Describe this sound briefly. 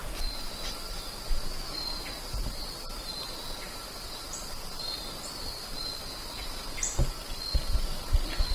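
Woodland ambience: a steady high insect trill.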